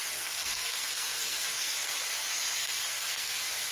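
Onions, mushrooms and other vegetables sizzling steadily in a skillet as they sauté.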